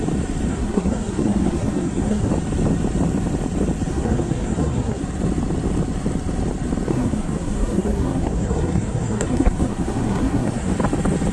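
Motorcycle riding along a road: a steady rumble and rush of engine and wind noise, even throughout.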